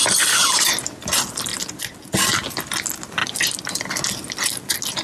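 Light kitchen handling noises: scattered small clicks and taps, with a brief hiss in the first second and one sharper click a little past two seconds in.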